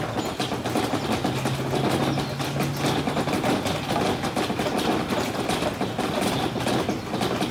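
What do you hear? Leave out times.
Steady heavy rain falling, with many close drops pattering and dripping on surfaces.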